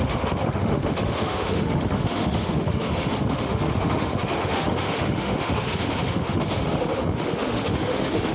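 Passenger train in motion, heard from inside a coach by the window: a steady rumble of wheels on rail with a dense rushing noise and scattered light clicks.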